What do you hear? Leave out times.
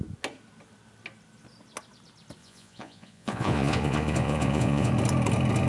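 Jawa 350 type 360 motorcycle's two-stroke twin engine on its first start: a few short knocks.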